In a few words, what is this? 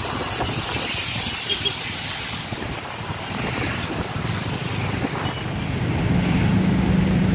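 bus engine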